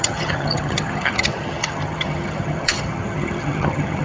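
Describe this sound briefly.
Scattered sharp clicks and clinks of climbing gear as a carabiner and rope are handled at a climbing harness.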